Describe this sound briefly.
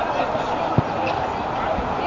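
Footballers shouting and calling to each other across an outdoor pitch, with a couple of sharp knocks of the ball being kicked.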